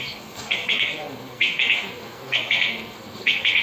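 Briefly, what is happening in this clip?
A bird calling.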